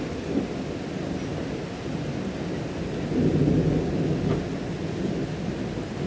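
Steady rain falling, with a low rolling rumble of thunder that swells about three seconds in and then fades back.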